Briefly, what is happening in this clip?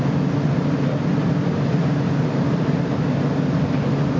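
Steady low roar of glassblowing hot-shop equipment, the furnace and glory hole burners with their ventilation, running without a break.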